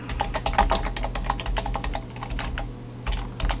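Typing on a computer keyboard: a run of quick, irregular key clicks that thins out briefly past the middle, over a low steady hum.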